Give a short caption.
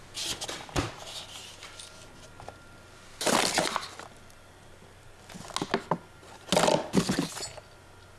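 Hands rummaging in a portable fridge-freezer packed with frozen food.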